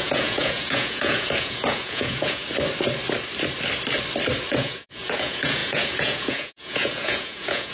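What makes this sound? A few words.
wooden spoon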